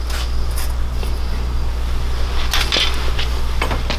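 Scattered metallic clanks and clinks from steel go-kart frame tubing and roll cage being handled, over a steady low hum.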